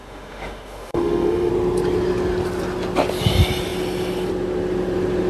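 Suzuki Jimny idling with a steady hum that comes in abruptly about half a second in. A short thump and a brief hiss sound partway through.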